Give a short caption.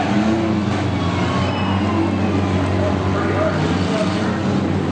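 Several demolition-derby minivan engines running hard together, revving up and down several times as the vans push and ram each other.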